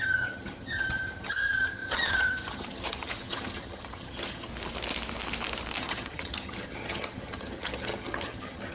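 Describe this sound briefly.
Puppy whining.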